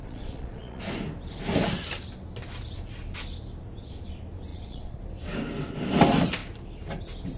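Two short rasping bursts, about a second each, as a cordless drill bit cuts into the sheet metal of a Dodge Magnum's rear hatch. Birds chirp faintly in the background.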